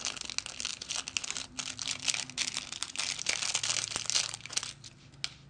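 Clear plastic wrapper crinkling and crackling in the hands as it is unwrapped, dying down about four and a half seconds in.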